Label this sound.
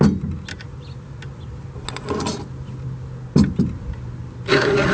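chainsaw file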